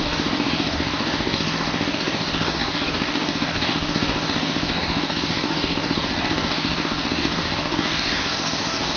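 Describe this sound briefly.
Single-cylinder diesel engine running steadily, belt-driving a circular saw blade that rips a coconut-wood beam.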